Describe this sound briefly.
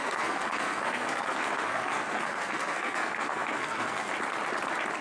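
Crowd applauding at length.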